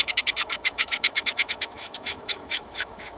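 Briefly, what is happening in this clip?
Threaded metal airgun regulator housing and power plenum being screwed together by hand.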